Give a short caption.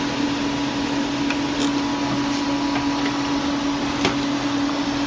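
A steady machine hum with one constant low tone and hiss.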